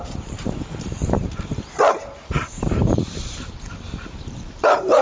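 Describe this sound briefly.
Bull terrier barking.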